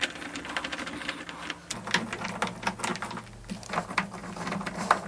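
Light, irregular clicking and scraping of a 7mm socket driver turning screws into a tumble dryer's plastic front housing.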